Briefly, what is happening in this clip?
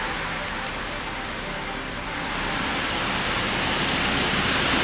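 Outdoor traffic ambience.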